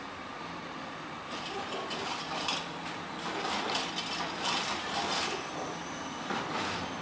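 A Heil Rapid Rail automated arm on a CNG-powered CCC LET2 garbage truck lifts and dumps a trash cart, with several knocks and clatters of cart and trash, the sharpest about two and a half seconds in, over the steady running of the truck.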